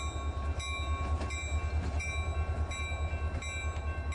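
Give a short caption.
Diesel freight locomotives sounding their horn for a grade crossing: two short blasts.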